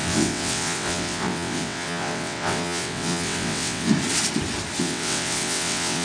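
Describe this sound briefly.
Irregular rustling of straw bedding and soft thumps of small lambs' hooves as Cormo lambs walk and hop about the pen.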